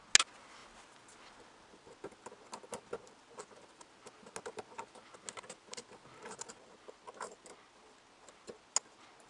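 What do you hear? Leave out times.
Screwdriver and small hand tools clicking, tapping and scraping against the metal parts of a Millers Falls No. 118 breast drill as it is taken apart; irregular small metallic clicks with a few louder knocks.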